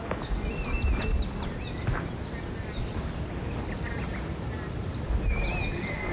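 Small birds chirping in quick, high, twittering calls over a steady outdoor background, with a few soft low knocks.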